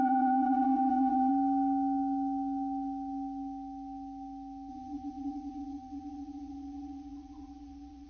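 A singing bowl ringing out after a single strike: one low, steady tone with fainter higher overtones that die away within the first few seconds, the whole sound slowly fading almost to nothing.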